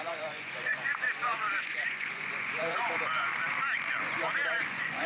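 A field of racing quads at the start line, many engines running at once with riders blipping their throttles in short rising-and-falling revs, with voices over them.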